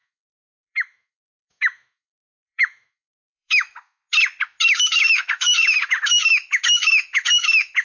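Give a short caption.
Grey francolin calling.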